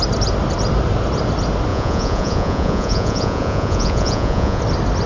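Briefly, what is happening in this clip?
Steady outdoor rushing noise.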